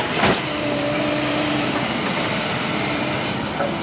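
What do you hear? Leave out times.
Hyundai hydraulic excavator running, its engine and hydraulics making a whine that shifts in pitch as the grapple works.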